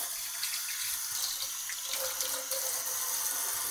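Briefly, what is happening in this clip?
Kitchen faucet running into a stainless steel sink.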